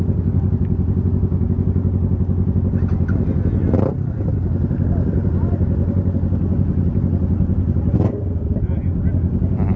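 Motorcycle engine idling steadily close by, with two brief sharp noises, one about four seconds in and one near the end.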